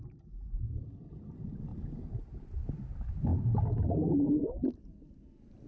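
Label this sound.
underwater pool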